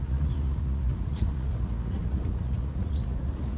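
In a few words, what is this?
bird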